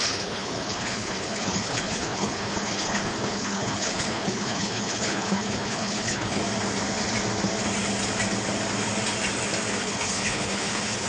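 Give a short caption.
Ryobi 3302H two-colour offset printing press running at full speed, about 10,000 sheets an hour, a steady mechanical whir and hiss.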